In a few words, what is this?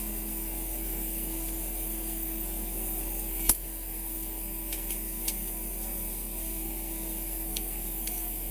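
boat engine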